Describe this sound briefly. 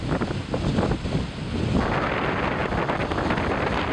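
Storm wind blowing hard across the microphone over heavy waves breaking against a rock breakwater.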